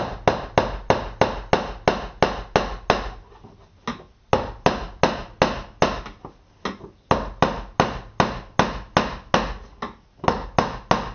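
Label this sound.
hammer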